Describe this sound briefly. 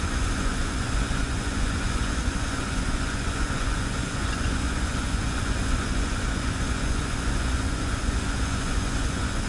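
Steady machine hum with a low rumble and hiss, unchanging throughout, like a motor or fan running.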